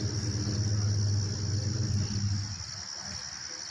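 Steady high chirring of insects, over a low motor hum that stops a little under three seconds in.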